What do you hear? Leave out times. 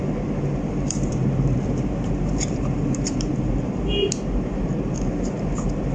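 Light, irregular clicks and scratches of hands handling small plastic and metal parts: the flat head cables being pushed onto the back of an Epson LQ-310 dot-matrix print head and the head fitted onto its carriage. A low steady hum sits underneath.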